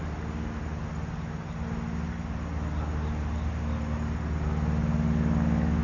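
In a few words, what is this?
insects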